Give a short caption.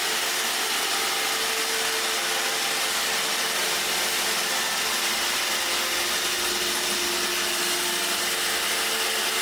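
iRobot Roomba e5 robot vacuum running on a wooden floor: a steady whirr from its suction motor and brushes.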